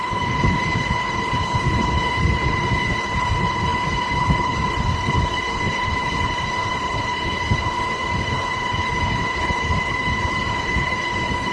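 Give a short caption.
UH-60 Black Hawk helicopter in flight, heard from inside the cabin with the door open: a steady high whine over an uneven low rumble of rotor and wind.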